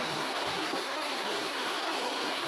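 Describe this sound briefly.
Muddy floodwater rushing fast down a narrow channel swollen by heavy monsoon rain, a steady loud rush.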